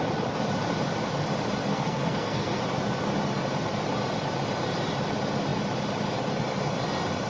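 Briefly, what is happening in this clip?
Piper PA-28's piston engine and propeller droning steadily, heard inside the cabin on landing approach.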